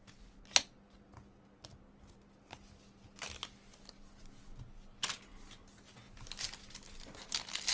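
Foil trading-card pack wrapper crinkling and tearing as it is opened, building from about two-thirds of the way through. Before that there is a sharp tap about half a second in and a few light rustles of cards being handled.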